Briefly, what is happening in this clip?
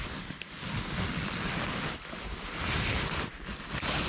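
Irregular rustling, brushing and scraping of a jacket sleeve and hands handling a spinning rod close to a body-worn camera's microphone, with a few sharper clicks and knocks.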